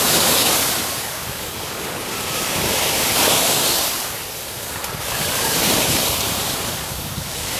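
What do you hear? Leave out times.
Small waves washing up on a sandy beach.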